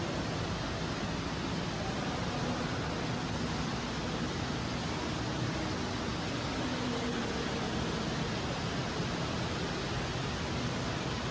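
Steady, even rush of water from an indoor atrium's river and water features.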